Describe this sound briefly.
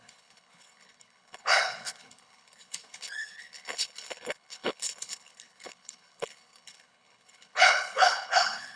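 Dog barking in short, high-pitched barks.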